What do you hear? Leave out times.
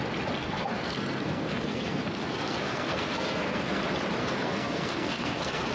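Steady wash of sea water against the boulders of a rocky breakwater, with some wind.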